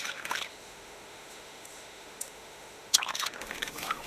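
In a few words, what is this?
cheetah cub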